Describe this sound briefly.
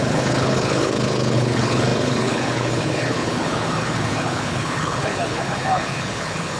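Steady city traffic noise with faint voices mixed in.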